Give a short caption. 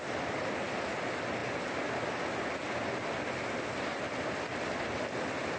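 Steady rain falling on a wet paved yard, an even hiss of drops splashing on the paving stones and puddles.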